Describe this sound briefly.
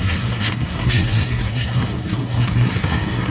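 Chihuahua puppy digging in loose dirt: faint, irregular scratching and scraping of paws in the soil.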